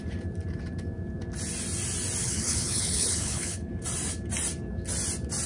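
Aerosol hairspray can hissing as it sprays over a braid: a couple of faint short puffs, then one long spray of about two seconds, then a string of short spurts.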